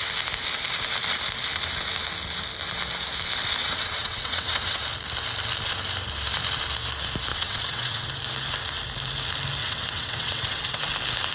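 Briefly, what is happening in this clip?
Stick-welding arc from a 200 A Volt 2-in-1 inverter welder: a steady crackling sizzle as the coated electrode burns along the plate.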